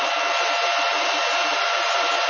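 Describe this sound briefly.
Cooling fans of a Silver Fish 28M Litecoin ASIC miner and its server power supply, running steadily while the miner hashes: an even rush of air with a constant multi-toned whine.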